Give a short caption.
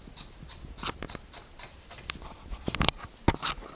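Scattered clicks, taps and scratching from a dog shifting under a couch on a wood floor while a toddler paws after it.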